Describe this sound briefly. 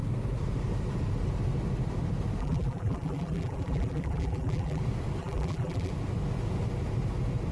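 Helicopter in flight, heard from inside the cabin: a loud, steady drone of rotor and engine with a deep rumble and a faint steady whine above it.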